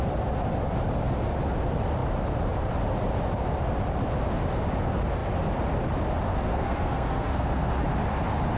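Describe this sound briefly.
Steady road noise of a car driving at speed: tyre rumble and wind, unbroken throughout.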